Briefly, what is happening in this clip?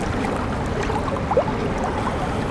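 Steady rush of fast-flowing spillway water, with a few faint clicks.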